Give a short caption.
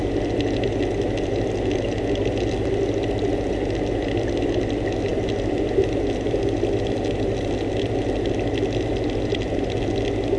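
Steady underwater hum and muffled hiss, with a few faint clicks now and then, picked up by a camera submerged in a koi pond.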